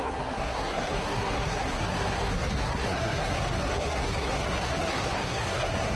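Shallow river water running and rippling steadily over a stony bed.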